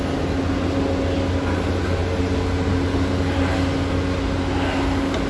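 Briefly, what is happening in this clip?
Steady loud drone of a car ferry's engines and machinery on its enclosed steel vehicle deck.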